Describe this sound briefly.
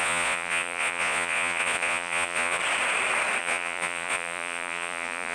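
Audience applauding.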